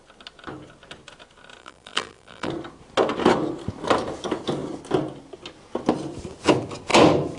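Plastic clicks and knocks as a washing machine's control fascia panel is handled and pushed onto the cabinet frame, with one loud sharp snap about six and a half seconds in as it clips into place.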